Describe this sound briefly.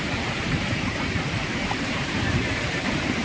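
Steady wash of sea surf breaking over a shallow coral reef, with wind rumbling on the microphone.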